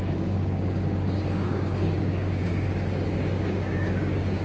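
Steady low outdoor background hum with no distinct events.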